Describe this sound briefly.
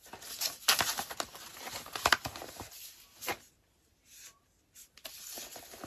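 Paper scraps rustling and crinkling as a stack of ephemera is leafed through by hand, in short irregular rustles.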